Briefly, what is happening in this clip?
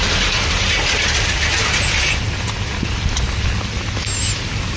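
Rain falling.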